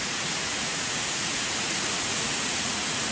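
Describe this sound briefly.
Ocean surf breaking on a beach.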